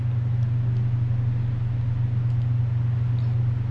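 Steady low hum of a desktop gaming PC running at idle, its fans and liquid-cooler pumps spinning, with a few faint ticks over it.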